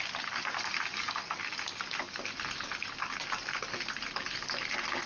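Small pieces of Indian mackerel (ikan kembung) frying in hot oil in a pan: steady sizzling with constant fine crackles and pops of the oil.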